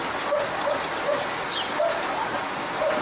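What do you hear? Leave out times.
European goldfinch calls.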